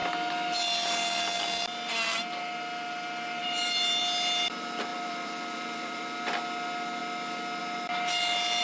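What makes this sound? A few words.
thickness planer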